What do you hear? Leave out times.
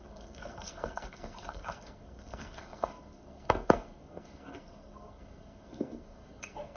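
A spoon stirring mayonnaise-dressed tuna salad in a clear plastic bowl: soft wet squishing and scraping, with a few sharper knocks of the spoon against the bowl.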